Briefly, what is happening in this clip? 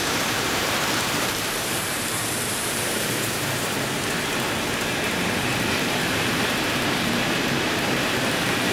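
Model trains running on the layout track.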